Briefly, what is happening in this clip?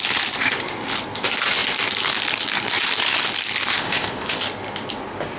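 Clear plastic wrapping crinkling in repeated bursts as packs of photo paper are handled and laid out, with short pauses between handlings.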